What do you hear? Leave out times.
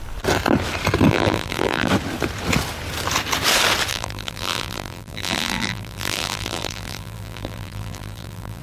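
Dry leaves and forest soil crunching and crinkling underfoot and under the detector's coil and hands.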